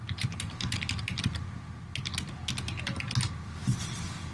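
Typing on a computer keyboard: a quick, uneven run of key clicks, with two louder clicks about three and a half seconds in, after which the typing stops.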